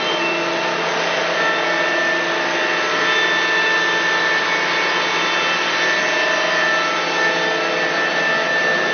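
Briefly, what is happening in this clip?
Sullair ST11 rotary screw air compressor starting from its control panel.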